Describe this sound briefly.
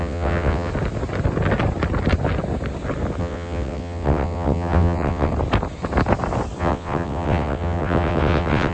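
Wind buffeting the microphone over the rumble of heavy surf breaking on rocks below.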